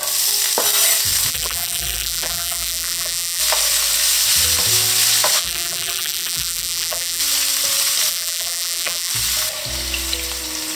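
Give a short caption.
A knife chops leafy greens on a cutting board in quick strokes.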